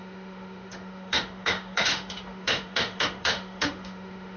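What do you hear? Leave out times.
A steady hum.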